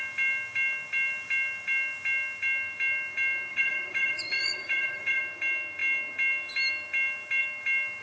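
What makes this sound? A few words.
crossing bell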